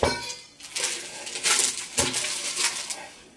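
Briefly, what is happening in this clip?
Rustling of white cloth-covered cushions being smoothed and patted by hand, in uneven bursts.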